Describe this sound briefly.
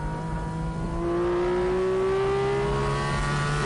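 Track car's engine heard from inside the cabin, pulling hard at full throttle with its pitch climbing.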